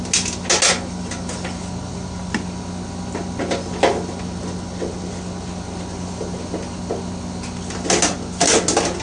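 Clicks, taps and scrapes of a screwdriver and a metal panel-board cover plate being fitted and screwed down, with a cluster of louder knocks near the end. A steady low hum runs underneath.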